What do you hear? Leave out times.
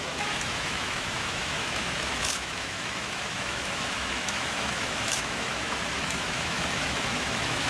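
Steady rain falling on wet paving and umbrellas, an even hiss with a few faint ticks scattered through it.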